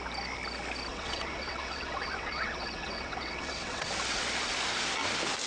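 Crickets chirping at night, about four chirps a second, over a faint hiss. About three and a half seconds in there is a sharp pop, and a firework's fizzing hiss then builds, strong near the end as it sprays sparks.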